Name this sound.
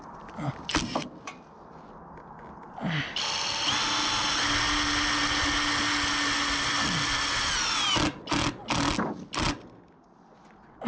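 impact driver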